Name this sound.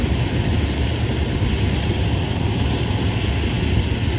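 jet engine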